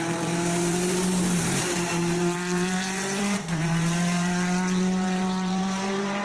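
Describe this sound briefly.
Hill climb race cars accelerating hard up the course one after another, each engine revving up and dropping back at every upshift as it climbs through the gears.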